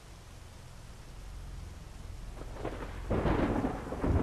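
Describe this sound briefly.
Steady rain with thunder.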